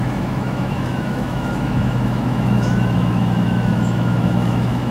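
A faint, long wavering wail over a steady low hum that grows slightly louder about two seconds in.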